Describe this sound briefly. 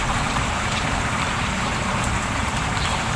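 Steady, even hiss of outdoor background noise.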